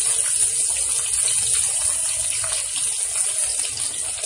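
Fish sizzling in hot oil in a kadhai: a steady hiss with scattered small crackles.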